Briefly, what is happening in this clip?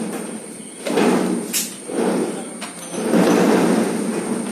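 Plastic grafting tape crinkling and rustling as it is stretched and wound around a mango graft union. It comes in loud noisy bursts.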